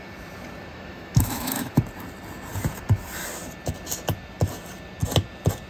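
Hot soldering-iron tip tapping and scraping on a plastic fuel tank while it works a melted LDPE patch into a puncture. It makes a run of about fifteen irregular sharp clicks and light knocks, with a brief scraping hiss about a second in. The loudest clicks come near the end.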